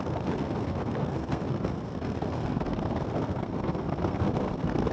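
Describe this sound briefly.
Motorcycle on the move: wind rushing over the camera microphone with the engine running underneath.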